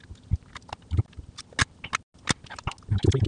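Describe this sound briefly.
Handling noise from a drum machine's circuit board being lifted and moved on a workbench: irregular clicks and rustles.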